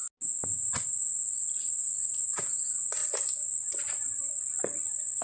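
Insects droning steadily at a high pitch, with irregular footsteps crunching on dry leaf litter.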